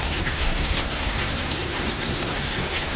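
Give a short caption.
Heavy rain falling steadily: a dense hiss of drops with scattered individual drop ticks, and a few short low thumps.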